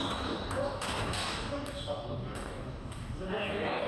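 Table tennis ball struck, a sharp ping at the start, followed by a few more knocks as the rally plays out, with a voice in the second half.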